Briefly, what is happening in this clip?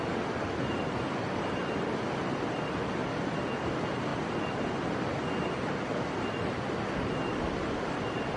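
Steady rushing noise, even and unchanging.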